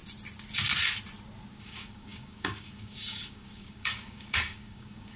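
Chef's knife slicing through an onion onto a wooden cutting board: a handful of irregular chops, the loudest about half a second in.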